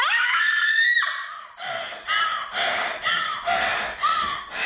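A girl screaming as she wakes from a nightmare: one loud scream that rises in pitch and is held for about a second, followed by quick gasping, panting breaths about twice a second.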